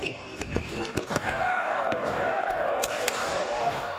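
A basketball being dribbled and bounced on a gym floor: a few irregular, sharp thuds with rubber-sole squeaks. In the middle a voice lets out a drawn-out, wavering shout for about two seconds.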